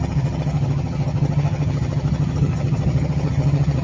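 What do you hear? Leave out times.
Steady low drone of a small engine running on a slowly moving vehicle.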